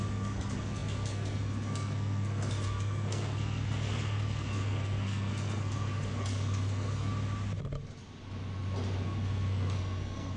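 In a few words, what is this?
crane hoist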